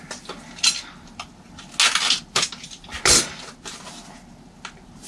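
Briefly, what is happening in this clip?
Clear plastic packaging bag crinkling and rustling as it is handled, in short irregular rustles.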